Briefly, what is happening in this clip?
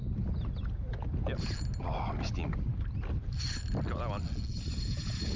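Wind buffeting the microphone and water against a kayak hull, a steady rumble.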